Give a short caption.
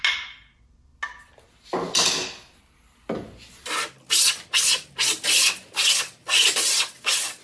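A few short, ringing knocks.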